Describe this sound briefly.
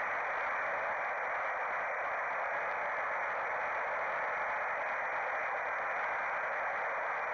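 Mini Popwing flying wing's electric motor and propeller in flight, heard through the FPV camera's microphone over the analog video link.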